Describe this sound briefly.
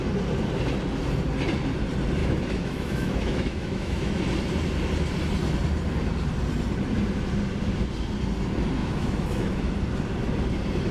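Double-stack intermodal freight cars rolling past on the main track: a loud, steady rumble and clatter of steel wheels on the rails.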